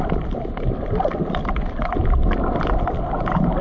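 Underwater reef ambience picked up by a camera in the water: a steady low rumbling wash with many short, sharp clicks scattered throughout.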